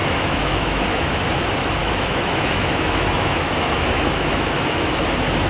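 Steady, unchanging rushing noise with a faint low hum underneath: continuous background noise in a workshop. No separate clicks or knocks stand out.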